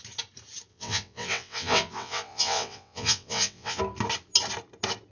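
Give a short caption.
A spatula stirring and scraping round a pot, mixing fried bacon cubes into a thick egg-yolk and cheese sauce: a quick, irregular run of scrapes with light knocks against the pot.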